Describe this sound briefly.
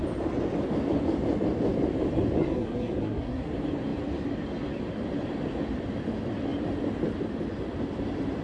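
Freight train tank cars rolling past steadily, steel wheels rumbling on the rails with a constant fine clatter.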